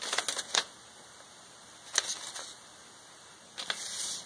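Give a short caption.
Small crystal rhinestones clicking and ticking against each other and the paper sheet as they are picked up one by one with a pick tool and pressed onto a glued buckle.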